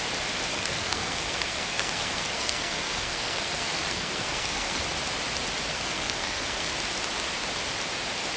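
Steady, even hiss like falling rain, with faint scattered ticks.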